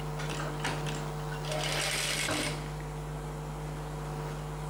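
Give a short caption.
Industrial sewing machine stitching through layers of blouse fabric in short runs.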